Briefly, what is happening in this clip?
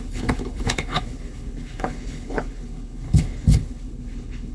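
Small handling sounds at a guitar repair bench: light scraping and scattered clicks as parts and tools are handled.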